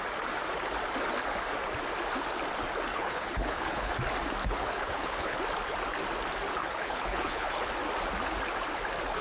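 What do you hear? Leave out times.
Rocky stream rushing over riffles, a steady faint wash of water.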